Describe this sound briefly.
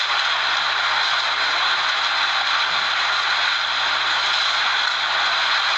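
Tornado winds making a loud, steady rushing noise, captured on a phone's microphone.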